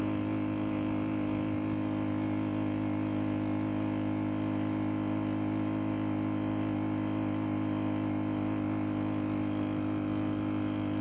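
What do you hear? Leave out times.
Small 35 cc four-stroke engine running steadily.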